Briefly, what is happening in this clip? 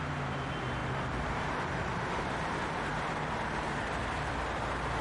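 City street traffic in the rain: a steady hiss of rain and tyres on wet pavement.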